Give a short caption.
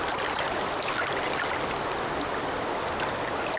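River water flowing and lapping.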